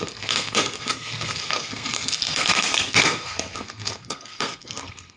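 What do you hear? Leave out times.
Black plastic parcel wrapping and packing tape being torn and crinkled open by hand: irregular bursts of ripping and rustling.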